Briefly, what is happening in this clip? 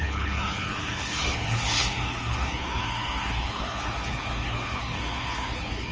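Electric hair clippers buzzing steadily as they trim a boy's hair around the ears and neck.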